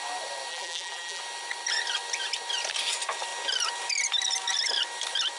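Pakoras deep-frying in hot oil in a wok: the oil sizzles with many small pops and squeaky crackles, getting busier about two seconds in, with a few sharp clicks among them.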